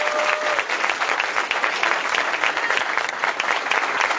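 Audience applauding steadily, with a short held cheer from one voice at the very start.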